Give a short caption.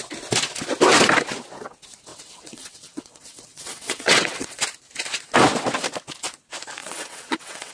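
Dry burnt leaves and twigs crackling and rustling in scattered sharp snaps as a digging stick and feet work the burned ground.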